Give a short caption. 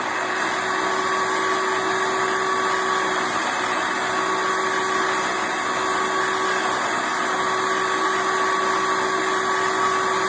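Belt sander running steadily with a constant whine while a pine 2x4 block is sanded against its upright belt.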